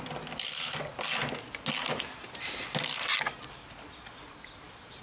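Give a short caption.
Hand socket ratchet clicking in short irregular runs as 10 mm nuts are run down onto the studs holding the shifter boot's gasket.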